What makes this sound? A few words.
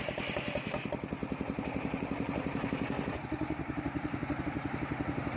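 circular saw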